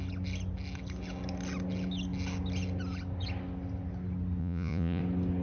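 Budgerigars chirping in a quick string of short, warbling calls through the first half, with a few more later, over a steady low mechanical hum.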